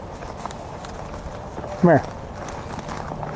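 Footsteps walking outdoors, with scattered faint steps and crunches throughout. About one and a half seconds in, a man calls out a short, loud 'come here' that drops steeply in pitch.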